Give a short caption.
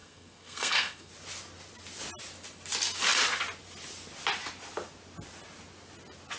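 Pages of a book being turned and handled.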